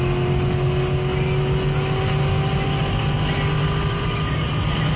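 Cammed LS3 V8 of a 2012 Corvette Grand Sport, breathing through long-tube headers, a catless X-pipe and a Borla exhaust, accelerating hard in one gear. Its pitch climbs slowly and steadily as revs rise from about 5,000 toward 6,000 rpm. Heard from inside the cabin.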